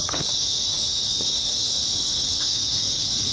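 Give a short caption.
Insect chorus in the trees: a loud, steady, high-pitched drone that never breaks.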